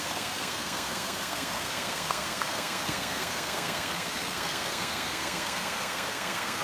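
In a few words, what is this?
stream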